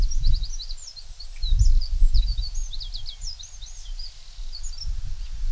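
Songbird singing a fast, jumbled run of high chirps and short trills in a dawn chorus, stopping about a second before the end. Underneath, a low rumble swells and fades, louder than the birdsong.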